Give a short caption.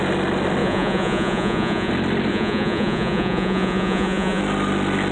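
Heavy diesel engine running steadily, loud and close.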